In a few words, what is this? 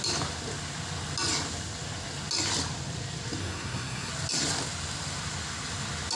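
spatula and wok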